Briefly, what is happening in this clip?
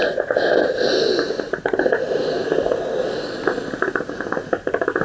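Steam iron pressing a folded cotton hem on an ironing board: a steady hiss and rustle that slowly fades.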